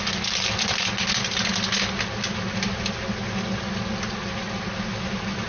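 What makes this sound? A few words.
plastic bag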